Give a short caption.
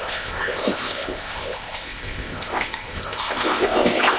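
Small sea waves lapping and washing against a rocky shoreline, rising and falling in swells.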